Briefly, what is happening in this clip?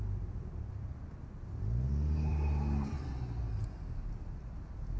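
Ford Fiesta ST180's turbocharged 1.6-litre four-cylinder engine pulling hard as the car drives past.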